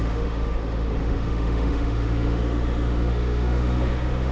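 Motorcycle engine running at a steady road speed, a low even drone holding one pitch, with road and wind noise under it.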